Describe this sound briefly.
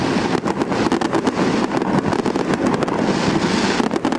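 Aerial fireworks display: a continuous barrage of bangs from shells bursting overhead, with several louder spells of high crackling.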